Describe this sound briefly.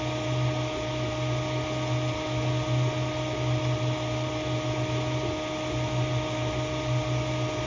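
Elegoo Neptune 2S 3D printer running a print: a steady hum of its cooling fans with a low motor drone that pulses and briefly drops out as the print head and bed move.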